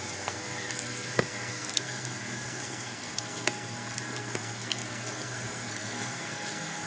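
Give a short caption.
Bread dough being kneaded by hand with butter worked into it, squishing as it is pressed and smeared across a stone countertop, with a few sharp clicks and a steady low hum underneath.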